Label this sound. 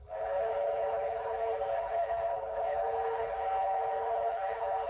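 steam whistle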